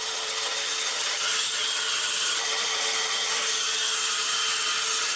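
Bosch plunge track saw running along its guide rail, cutting through a 12mm MDF panel: a steady, even high hiss with a constant hum beneath it.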